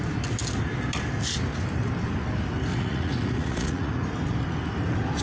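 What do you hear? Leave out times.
Metal spoon stirring milk and vermicelli in a steel pan, with a few short clinks and scrapes against the pan, over a steady low rumbling background.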